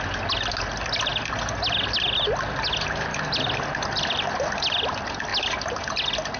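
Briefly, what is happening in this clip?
Water trickling and pouring steadily over the stone steps of a garden water feature, with frequent small splashes from house sparrows bathing and fluttering their wings in the shallow pools.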